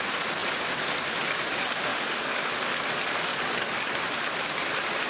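Small hailstones mixed with rain falling steadily onto a wet tiled patio and concrete yard, an even, dense hiss.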